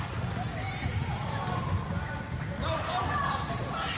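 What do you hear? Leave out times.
Basketball dribbling and bouncing on a hardwood gym floor during play, with squeaks and voices from players and spectators echoing in a large indoor gym.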